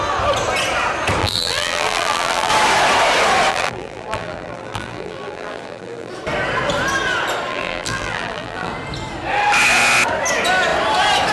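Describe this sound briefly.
Game sound in a gymnasium: a basketball bouncing on the court amid players' and spectators' voices and shouts, echoing in the hall.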